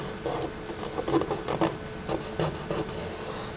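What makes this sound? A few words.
drawing stick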